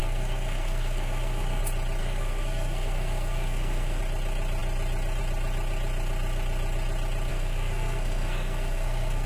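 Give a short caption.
A vehicle's engine idling steadily with a low hum, heard from inside the cabin.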